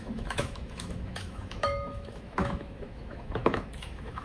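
Irregular small clicks and crackles of a boiled king crab leg being handled and its meat pulled from the split shell by hand, with close-miked eating.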